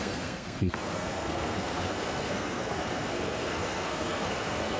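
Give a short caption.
Fast-flowing floodwater rushing through a street, a dense steady rush of water.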